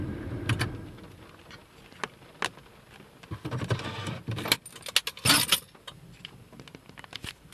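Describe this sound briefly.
Heavy rain drumming on a car's roof and windshield, heard from inside the car.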